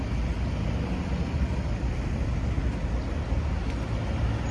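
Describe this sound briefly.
Steady town-street noise with road traffic, a continuous low rumble without distinct events.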